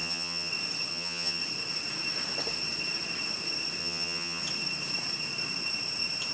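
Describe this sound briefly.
Steady outdoor insect chorus, crickets or cicadas shrilling on several constant high pitches without a break.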